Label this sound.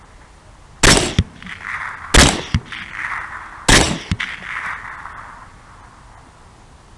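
rifle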